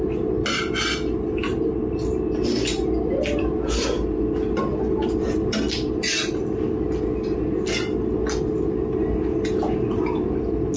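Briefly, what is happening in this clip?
Steel spoon clinking and scraping irregularly against a stainless-steel plate of rice and curry, mixed with wet chewing sounds. A steady low hum runs underneath.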